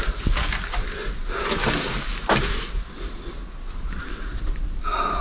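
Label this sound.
footsteps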